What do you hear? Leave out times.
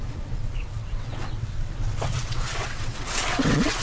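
Rustling and footsteps of someone walking through close-grown greenhouse plants.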